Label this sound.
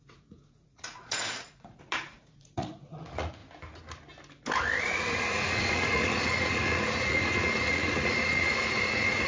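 hand mixer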